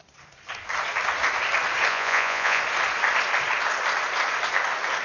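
Audience applauding. It starts about half a second in and holds steady as a dense patter of many hands clapping in a large hall.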